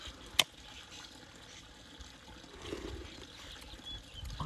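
A single sharp click about half a second in, from fingers handling an aluminium soda can, over a faint, steady hiss of outdoor background noise.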